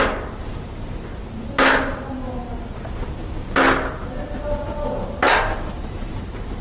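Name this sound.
water drip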